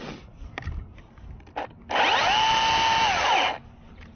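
Battery chainsaw revved in one short burst about two seconds in: the motor whine rises quickly, holds steady for about a second and a half, then winds down. A few light clicks and crackles of branches come before it.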